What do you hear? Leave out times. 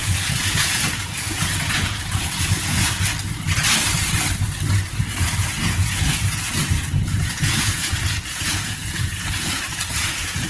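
Heavy rain on a moving car heard from inside the cabin: a steady hiss of rain on the car and tyres on the wet road over the low rumble of engine and road noise, with a few brief louder swells.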